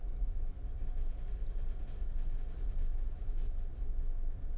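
Steady low machinery rumble, heaviest in the deep bass and even throughout, typical of the background noise on a ship's bridge from engine vibration and ventilation.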